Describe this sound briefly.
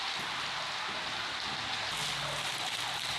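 Rainwater running in a shallow, fast stream over the brick floor of an underground drainage tunnel, a steady rushing of water.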